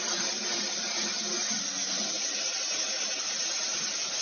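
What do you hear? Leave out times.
CO2 laser cutting machine at work on wood: a steady, loud hiss of blowing air from the cutting head and extraction.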